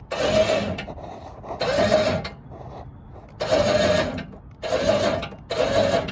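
Vehicle winch motor run in about six short bursts of under a second each, with a whine in every burst, tensioning a strap to bend a bent steering bar straight.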